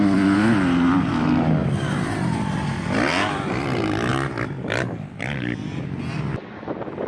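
Motocross dirt bike engine being worked on the throttle as it rides the track and takes a jump, its pitch wavering and swinging up and down around the middle. It drops away about six seconds in, with wind buffeting the microphone throughout.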